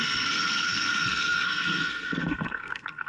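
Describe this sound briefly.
A spearfisher breathing through a snorkel, heard from an underwater camera.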